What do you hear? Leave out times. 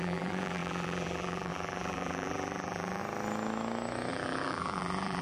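Truck engine running hard under load, as in a truck pull, its pitch stepping up as it revs, with a high whine climbing steadily in pitch throughout.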